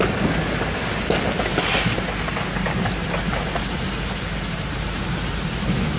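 Low, steady rumble of a car heard from inside the cabin while it sits in traffic, with a few scattered sharp pops.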